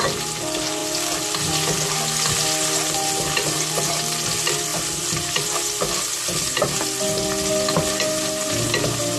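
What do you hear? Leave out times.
Minced garlic sizzling in hot oil in a nonstick pot, stirred with a wooden spoon that clicks and scrapes against the pot.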